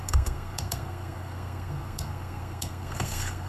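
Computer keyboard and mouse clicks: about half a dozen sharp, irregular taps over a steady low hum.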